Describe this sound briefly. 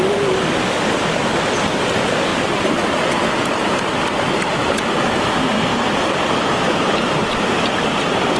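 Steady rush of a shallow river flowing over rocks and a small cascade. A few brief low hums from a person eating rise over it.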